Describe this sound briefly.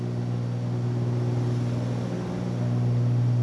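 The two six-cylinder piston engines and propellers of a Cessna 310Q drone steadily at climb power, heard in the cabin.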